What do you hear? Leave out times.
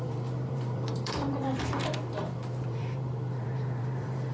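Bathroom ceiling exhaust fan humming steadily, with scattered clicks and knocks of things being handled.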